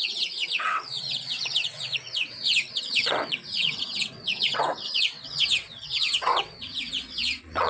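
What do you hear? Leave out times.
Domestic chicks peeping without pause, many short high falling peeps overlapping, with the mother hen's low soft clucks and a dozen or so sharp taps, likely beaks pecking onion bits off the concrete.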